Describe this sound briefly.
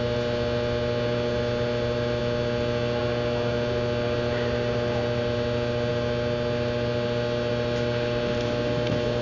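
Steady electrical mains hum with a stack of overtones throughout.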